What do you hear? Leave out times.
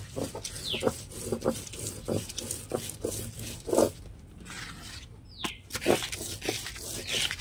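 A stone roller is worked back and forth over a flat grinding stone (ammikkallu), crushing wet coconut, chilli and garlic with a gritty scraping and knocking at each stroke. A bird repeats a short falling chirp over and over.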